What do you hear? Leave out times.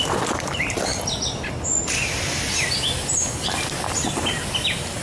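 Short hisses of an aerosol can of insect repellent sprayed onto a shirt, mixed with cloth rustling and handling noise, while small birds chirp.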